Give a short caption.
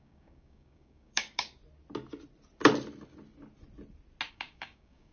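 Toy play-food being cut with a wooden toy knife: plastic fruit and vegetable halves joined by a hook-and-loop patch rip apart in short rasping bursts. Clicks and taps of the knife and plastic pieces come at irregular intervals.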